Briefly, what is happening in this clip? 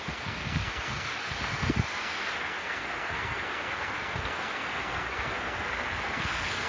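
Heavy rain with wind, a steady hiss of downpour on roofs and foliage.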